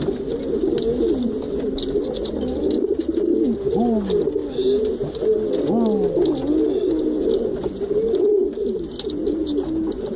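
Pigeons cooing continuously, several coos overlapping, with a couple of clear swooping coos a little before the middle.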